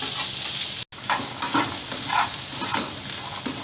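Black chickpeas sizzling in oil in a nonstick frying pan. After a brief dropout about a second in, a spatula stirs and scrapes them around the pan in repeated strokes, while the sizzling goes on.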